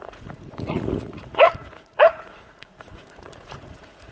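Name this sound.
dog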